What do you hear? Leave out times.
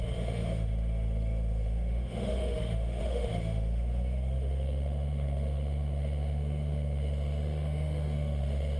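Rubber track and bogie wheels of a Kinze 1050 grain cart rolling with a noisy clatter and wind rush.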